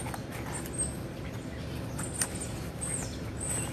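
Small birds chirping in short, high-pitched notes, one note gliding downward about three seconds in. Under them, a few brief clicks and rustles from paper tubes and a yarn-wrapped plastic bottle being handled.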